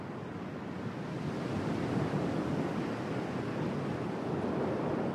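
A steady, tone-less rushing noise like surf or wind, swelling gently over the first couple of seconds and easing a little near the end.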